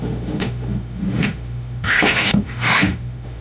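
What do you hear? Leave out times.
Small neodymium magnetic balls clicking and snapping together as they are handled and pressed into blocks: many sharp, irregular clicks, with a few longer clattering stretches.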